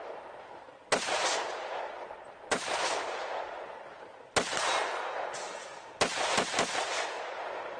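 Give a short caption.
AR-15-pattern semi-automatic rifle in .223 Remington firing about ten aimed shots, each with a long echoing tail.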